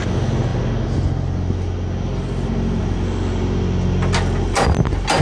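Semi-truck diesel engine idling, a steady low hum, with a few sharp knocks near the end.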